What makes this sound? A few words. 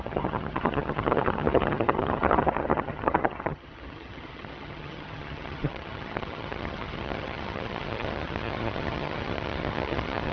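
horse hooves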